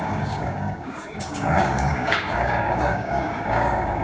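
Dobermans play-growling while tugging at a toy, a long, low rumbling growl that breaks off briefly about a second in and then carries on.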